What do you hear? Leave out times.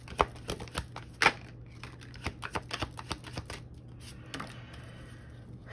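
A tarot deck shuffled by hand: quick runs of crisp card clicks and flicks.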